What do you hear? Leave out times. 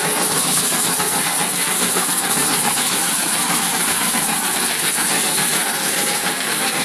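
TYS800 belt-driven wood shaving machine running steadily, a loud even mechanical din topped by a strong high hiss.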